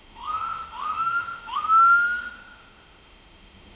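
Police van siren giving three short whoops as the van responds to a call. Each whoop slides quickly up in pitch, holds briefly and fades, and the third is the loudest.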